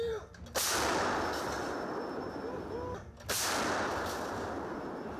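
Self-propelled howitzer firing twice, about three seconds apart. Each shot is a sudden loud blast with a long, slowly fading rumble. A brief shout is heard between the shots.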